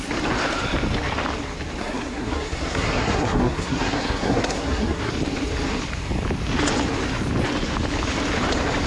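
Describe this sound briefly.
Wind rushing over the microphone and the rumble of a mountain bike rolling fast down a dirt trail, steady throughout.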